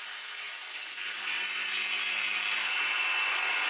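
Power tool cutting through the weld of a steel mini bike fork tube. It makes a steady, noisy cutting sound that builds over about the first second and then holds.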